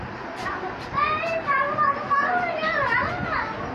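High-pitched children's voices calling out, starting about a second in and dying away near the end, over a faint steady hiss.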